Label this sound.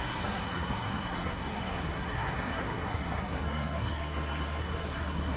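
vehicle engine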